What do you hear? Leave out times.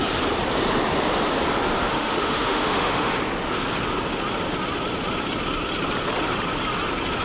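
Small waves washing up and back over a sandy beach at the waterline, with wind blowing across the microphone.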